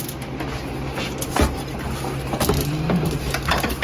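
A riveted and glued sheet-metal bulkhead panel being worked loose from a car's interior: scattered knocks and scrapes of metal over a steady low hum.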